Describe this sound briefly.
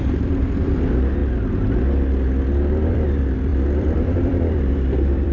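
Sport motorcycle engines running and revving, the pitch wavering up and down.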